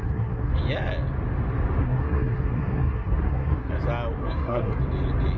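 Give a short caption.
Steady low engine and road rumble heard from inside a moving vehicle's cabin.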